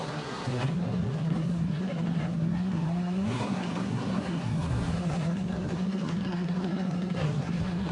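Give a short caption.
Aston Martin Vantage GT3's twin-turbo V8 running while stationary.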